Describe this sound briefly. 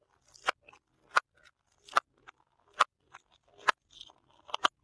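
Glass jars and cans tumbling down concrete steps.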